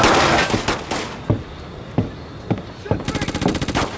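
Gunfire in a film shootout: one loud shot at the start, then several single shots spaced roughly half a second to a second apart, and a rapid burst of automatic fire near the end.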